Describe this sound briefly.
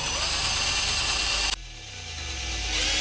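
A Craftsman cordless drill drilling holes in a Harley-Davidson bagger's fairing.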